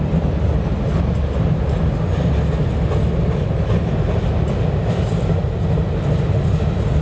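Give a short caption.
Freight train crossing a steel girder bridge: a lashup of EMD GP-series diesel locomotives passes first.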